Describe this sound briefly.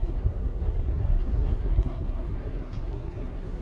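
Steady low rumble of wind and rolling noise on the microphone of a bicycle-mounted GoPro riding along a street, with no clear tones or voices standing out.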